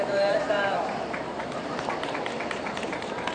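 A voice speaking against busy outdoor background noise, followed by a scatter of short sharp clicks from about a second in.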